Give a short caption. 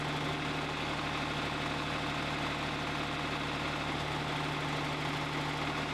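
Wood-Mizer LT40 Wide hydraulic portable sawmill running at full throttle with a bright hiss.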